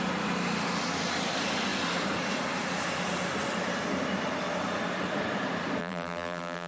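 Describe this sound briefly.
A Voyager diesel-electric multiple unit passing at speed.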